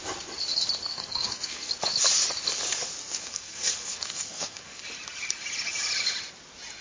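Footsteps crunching and rustling through dry grass and twigs, as uneven clicks and rustles.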